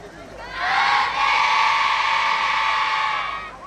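Yosakoi dancers, a large group of young voices, shouting one long held call in unison, starting about a second in and fading out just before the end.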